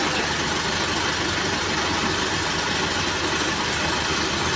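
Boom truck's engine running steadily, powering the crane as it holds and slowly turns a suspended truck cab.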